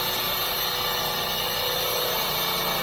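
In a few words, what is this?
crane winch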